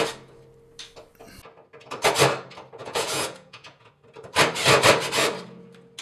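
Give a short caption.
Metal rasping and scraping in about five short bursts: a screwdriver working the screws of a cash drawer's solenoid lock mechanism, and the metal bracket rubbing against the steel housing as it is worked loose.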